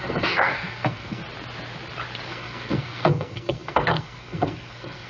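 Dull knocks and thumps from a heavy burlap sack of cannonballs being hefted and handled on wooden boards, several in quick succession past the middle.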